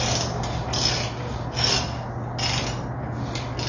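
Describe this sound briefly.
Clusters of small sharp clicks and clinks as bicycle bottom bracket parts and tools are handled and fitted at the frame.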